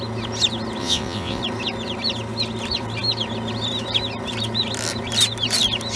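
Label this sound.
chick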